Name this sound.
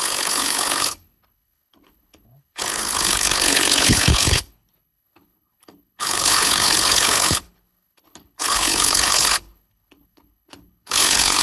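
impact wrench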